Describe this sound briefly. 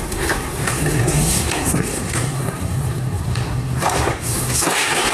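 Thin sheet metal being rolled into a cylinder in a hand-cranked slip roller, the sheet rattling, flexing and scraping against the steel rollers.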